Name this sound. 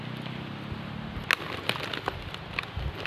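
footsteps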